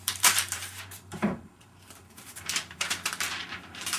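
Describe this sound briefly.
Handling noise as the iMac is turned and examined by hand.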